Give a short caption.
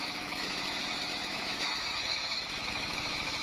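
Homemade circular sawmill's large blade ripping an old mahogany log lengthwise, its driving engine running steadily under load beneath the blade's whine through the wood.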